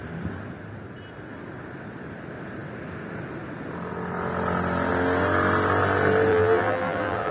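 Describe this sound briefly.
A motor vehicle passing by.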